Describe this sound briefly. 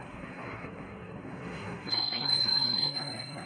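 Union Pacific intermodal freight train rolling past with a steady rumble of wheels on rail and a few faint clacks.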